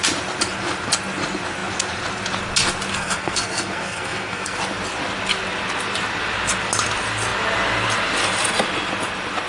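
Crisp, scattered crunches and clicks of freezer frost, irregular and sharp, over a steady low hum.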